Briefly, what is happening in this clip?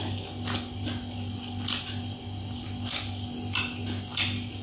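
Mouth sounds of a person eating soft steamed vegetable momos.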